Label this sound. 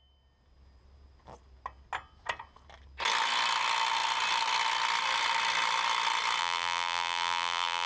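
impact wrench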